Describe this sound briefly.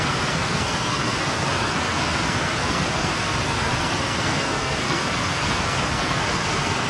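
A small waterfall pouring into a rocky pool: a steady rush of falling water that holds the same level throughout.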